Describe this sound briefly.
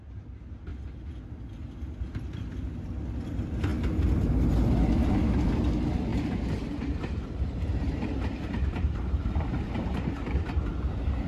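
Diesel train passing close by.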